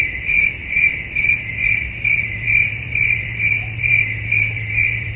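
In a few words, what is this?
cricket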